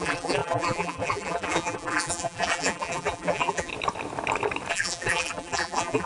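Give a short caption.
Close-miked chewing of juice-filled Kororo gummy jellies: a dense run of quick wet, squishy clicks and crackles.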